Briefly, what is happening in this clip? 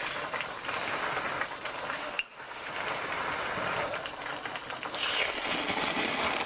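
Close-miked eating sounds: ramen noodles from budae jjigae slurped several times in loud, hissing pulls, with chewing in between.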